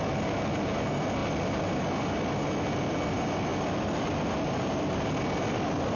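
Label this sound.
factory machinery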